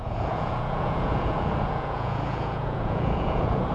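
Vespa Primavera S 150 scooter's single-cylinder four-stroke engine running under load as it climbs a ramp, a steady hum that grows slightly louder.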